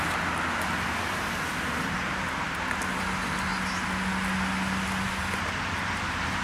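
Steady hum and hiss of distant road traffic, with one short click about two and a half seconds in.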